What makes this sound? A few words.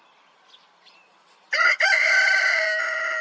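rooster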